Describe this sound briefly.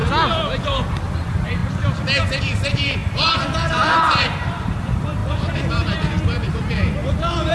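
Youth footballers shouting and calling to each other on the pitch during open play.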